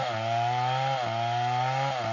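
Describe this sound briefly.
STIHL chainsaw at full throttle ripping lengthwise through a palm log.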